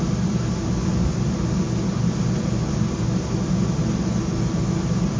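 Steady low hum with a faint even hiss of room air conditioning running, unchanging throughout.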